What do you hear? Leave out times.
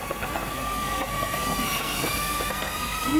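FPV drone's motors whining at a steady high pitch, the tone wavering slightly, with scattered light clicks and knocks underneath.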